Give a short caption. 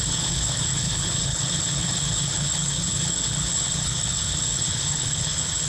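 Steady insect chorus: a continuous high-pitched whine with a fainter buzz below it, unchanging throughout, over a low steady rumble.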